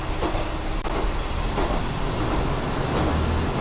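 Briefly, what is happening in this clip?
Kanto Railway KiHa 5000 single diesel railcar running at about 65 km/h.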